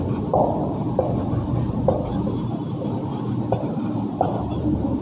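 Marker pen writing on a whiteboard: faint strokes with about six short taps as the tip meets the board.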